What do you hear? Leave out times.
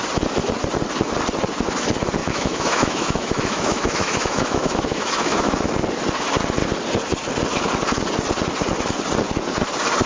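Norfolk & Western Class J 611, a 4-8-4 steam locomotive, running with its train.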